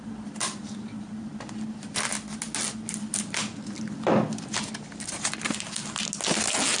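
Plastic shrink-wrap film being cut with a knife and peeled off an album's cardboard packaging: scattered crinkling and tearing, busiest in the second half.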